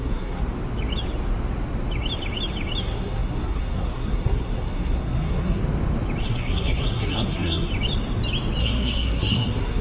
Soundscapes > Urban
AMBSubn-Summer Predawn on coastal island residential street, AC Hum, crickets, birds, distant traffic, 445AM QCF Gulf Shores Alabama Zoom F3 with Rode M5
Early Morning on residential street, coastal Alabama island, AC Hum, crickets, birds, distant passing traffic, 4:45AM
birds, birdsong, crickets, field-recording, morning, neighborhood, predawn, residential, summer